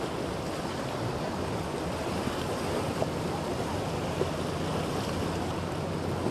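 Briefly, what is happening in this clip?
Rough inlet surf and a yacht's wake rushing and breaking, with wind buffeting the microphone in a few short sharp thumps and a low engine drone underneath.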